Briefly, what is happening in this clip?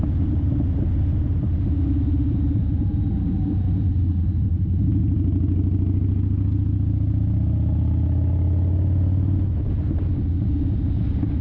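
Engine of a moving road vehicle running at a steady low drone, heard on board with tyre and wind noise.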